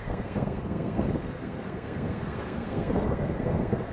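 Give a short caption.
Motorboat engine running under way, with wind buffeting the microphone.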